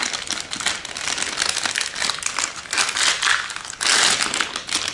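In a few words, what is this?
plastic bag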